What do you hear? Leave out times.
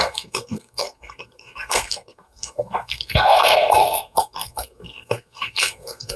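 Close-miked chewing and biting of braised kimchi and rice: a dense run of short wet clicks, smacks and crunches.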